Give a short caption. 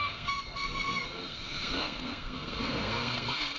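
Off-road racing engine heard from on board, revving hard up and down over and over.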